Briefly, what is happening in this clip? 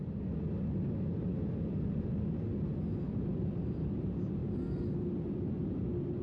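Car wash air-dryer blowers running, heard from inside the car: a loud, steady rush of air with a steady hum underneath.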